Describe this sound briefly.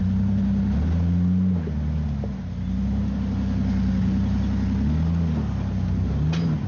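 Jeep Wrangler's engine working at low speed while rock crawling, its pitch rising and falling over and over as the throttle is blipped.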